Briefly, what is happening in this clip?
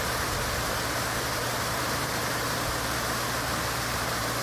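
Water splashing steadily down a tiered rock waterfall, spilling over several boulder ledges into a bed of pebbles.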